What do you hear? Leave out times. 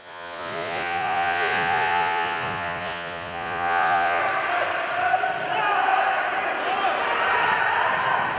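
Indoor futsal match: many voices calling and shouting from the crowd and players, over the thuds and bounces of the ball on the hardwood court, echoing in a large hall.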